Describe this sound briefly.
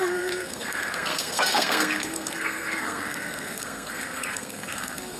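A large flock of birds calling, many short calls overlapping continuously, over a low steady held tone.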